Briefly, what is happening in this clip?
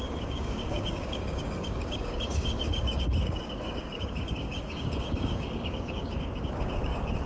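Eurasian oystercatchers piping: long runs of rapid, shrill repeated notes, the noisy piping that goes with their squabbles over territory. A steady low rumble lies underneath.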